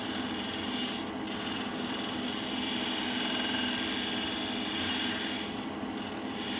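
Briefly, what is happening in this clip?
A detail gouge cutting a spinning maple blank on a wood lathe: a steady hiss of the cut over the lathe's motor hum.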